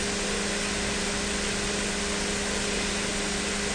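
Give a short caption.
A steady low hum over a constant hiss, unchanging throughout.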